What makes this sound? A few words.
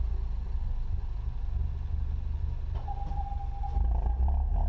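car exhaust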